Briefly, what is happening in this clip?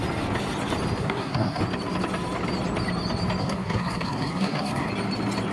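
Caterpillar 953C track loader travelling: its diesel engine runs steadily while the steel track links clank continuously, with a thin high squeal now and then.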